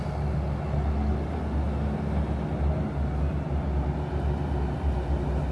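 Crawler excavator's diesel engine running steadily under working load as the machine digs and swings, a continuous low drone.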